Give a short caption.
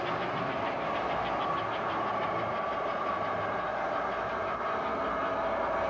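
American Flyer S-gauge model trains running on the layout: a steady electric whirring hum.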